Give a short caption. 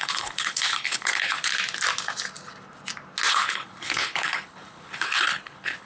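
Plastic packaging crinkling and tearing in irregular bursts as the small package of a brushless RC motor is opened by hand.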